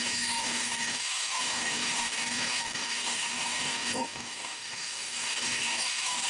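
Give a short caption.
Handheld rotary tool running against the rusty sheet metal of an old toy piano, its steady motor whine mixed with scraping as the bit works the metal.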